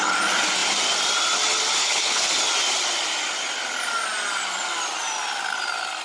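Hychika CS-190C corded circular saw running free at its top speed setting. The motor and blade spin up gradually with a rising whine over about a second and a half, which shows the saw has a soft start. From about two and a half seconds in, the blade coasts down with a slowly falling whine.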